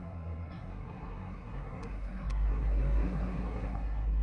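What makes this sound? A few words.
vehicle engine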